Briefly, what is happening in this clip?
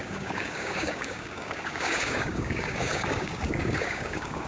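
Wading through shin-deep floodwater: irregular sloshing and splashing of water against legs with each step.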